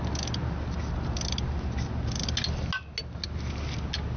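Metal hand tools clinking against engine parts: light metallic rattling, then a few sharp ringing clinks about three seconds in, over a steady low hum.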